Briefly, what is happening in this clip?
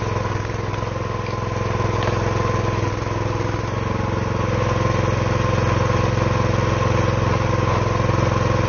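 Small gasoline engine running steadily, driving the hydraulic pump of a dual-cylinder log splitter.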